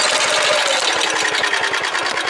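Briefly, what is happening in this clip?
Motor Sich walk-behind tractor's engine running while it pulls a potato digger through the rows.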